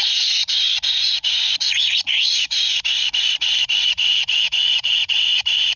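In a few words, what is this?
bird chicks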